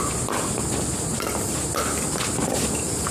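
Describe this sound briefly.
Pickleball paddles striking a plastic ball in a doubles rally.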